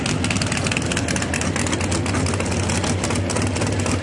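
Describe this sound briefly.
A drag race car's engine at full throttle in a tyre-smoking burnout.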